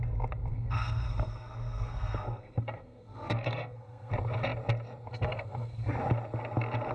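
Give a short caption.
Wind buffeting and road rumble on a handlebar-mounted camera while a bicycle rides over wet pavement: a loud, steady low rumble for most of the time.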